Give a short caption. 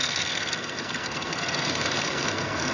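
Wood lathe running while a flat scraper cuts the face of a spinning wooden tray: a steady hissing scrape of steel on wood, broken by several short pauses when the tool eases off.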